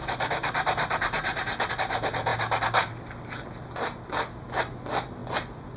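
Sandpaper rubbed by hand on the wooden nock end of a dart or arrow shaft: quick, even strokes of about ten a second, changing a little over two and a half seconds in to slower, separate strokes of about two or three a second.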